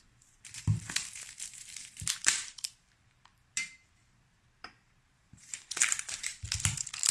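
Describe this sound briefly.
Plastic shrink-wrap film being torn and peeled off a packaged young coconut, crinkling and crackling.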